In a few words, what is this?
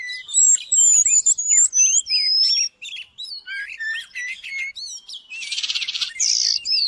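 songbird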